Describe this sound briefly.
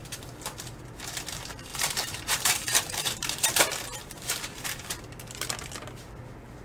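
Foil trading-card pack being torn open.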